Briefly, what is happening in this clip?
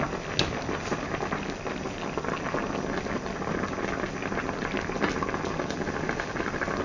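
Pan of aged kimchi in anchovy stock at a rolling boil, a steady bubbling throughout.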